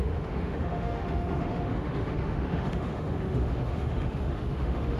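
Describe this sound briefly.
Automatic car wash heard from inside the car's cabin: water and soap spraying and drumming on the glass and body, over a steady low rumble.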